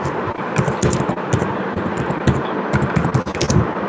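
Typing on a computer keyboard: an uneven run of keystroke clicks, bunched in short flurries, over a steady background hiss.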